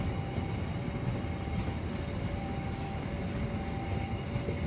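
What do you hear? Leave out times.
Freight train's cargo wagons rolling past on the rails.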